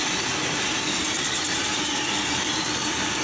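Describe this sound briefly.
Trumpf CNC laser cutting machine cutting steel plate: a steady hiss of the cutting head's assist gas over a constant machine hum.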